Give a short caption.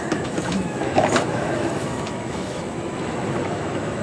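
A cast net and fish being handled in a small boat.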